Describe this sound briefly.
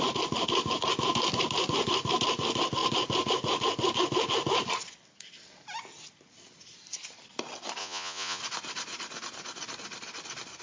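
A hand-held pad rubbed rapidly back and forth over laminate flooring, smoothing the hard-wax fill in a burn mark.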